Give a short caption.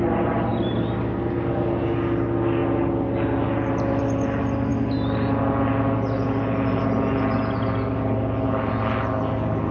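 Light propeller aircraft flying overhead, its engine and propeller giving a steady drone.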